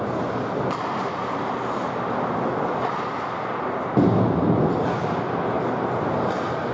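Ice hockey rink ambience during play: a steady wash of noise with a few sharp clacks, and a heavy thud about three and a half seconds in.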